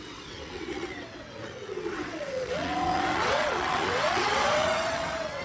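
Electric car motor whine: several tones that glide down in pitch, then swing up and down, over a rushing noise that swells to its loudest about two and a half to four and a half seconds in and eases off near the end.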